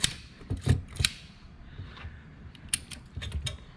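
Irregular small metallic clicks and ticks of stainless safety wire and lockwire pliers being handled, as lock wire is twisted and worked on an aircraft engine's oil filter. There are about a dozen sharp clicks, the loudest in the first second and a cluster near the end.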